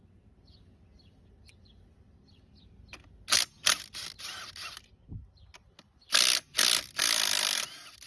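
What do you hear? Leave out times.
Cordless impact wrench run in short bursts on the lug nuts of a Cragar mag wheel, loosening them for removal.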